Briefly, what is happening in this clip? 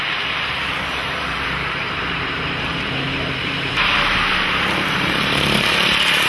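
Road traffic: engines of cars and work trucks running and passing, with tyre noise. The level and mix change abruptly a few times.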